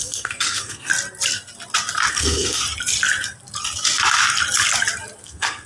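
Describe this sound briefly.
Gritty sand-cement crumbled between the fingers, the grains pouring and pattering down into a plastic bucket.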